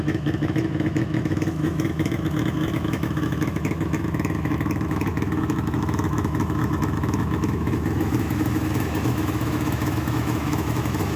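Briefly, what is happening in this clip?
1999 Yamaha SRX 700's three-cylinder two-stroke engine idling steadily through its chrome triple-pipe exhaust.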